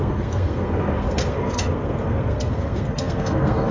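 About half a dozen short, sharp clicks and taps from hand tools being handled at the wheel, over a steady low rumble.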